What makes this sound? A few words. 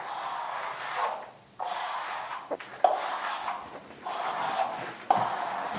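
plastering trowel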